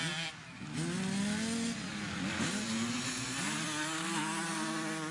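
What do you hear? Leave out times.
Dirt bike engines revving hard, pitch rising and falling again and again as the riders go on and off the throttle through the corners of a grass track. The sound cuts abruptly a couple of times.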